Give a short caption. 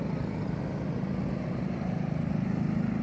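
Engines of several junior sprint cars running together as the field circles a dirt oval at low speed.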